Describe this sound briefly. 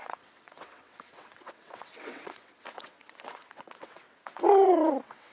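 Footsteps on a dirt forest trail, irregular and light.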